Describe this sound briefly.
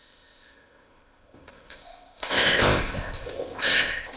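A weightlifter cleans a barbell loaded with bumper plates. A sharp breath comes first.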